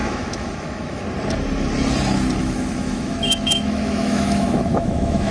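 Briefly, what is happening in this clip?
Road traffic.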